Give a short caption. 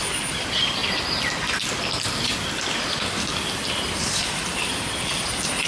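Eating sounds: chewing, lip smacks and fingers working biryani rice on a banana leaf, heard as scattered small clicks over a faint background hiss.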